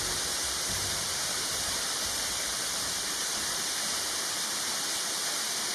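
Narrow waterfall plunging over a rock ledge into a shallow pool: a steady, even rushing splash of falling water.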